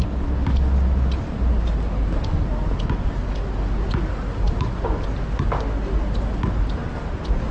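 Footsteps on a paved promenade: sharp slaps, roughly one a second but unevenly spaced, over a low rumble.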